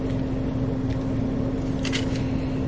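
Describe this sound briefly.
Steady hum of a car running while parked, heard from inside the cabin, with a constant low tone under it.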